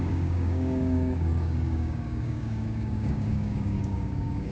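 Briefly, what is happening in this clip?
Car engine heard from inside the cabin during an autocross run. The revs climb steadily under hard acceleration, drop sharply at gear changes or lifts, and climb again several times.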